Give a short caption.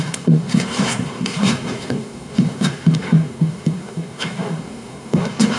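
Cat scratching and shuffling in loose bedding inside a glass tank: a quick run of scratches and taps.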